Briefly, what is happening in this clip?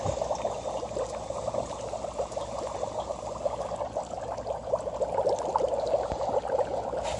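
Dry ice bubbling in a stainless steel bowl of water: a steady, dense, fizzing gurgle of carbon dioxide bubbles breaking the surface as the ice sublimates.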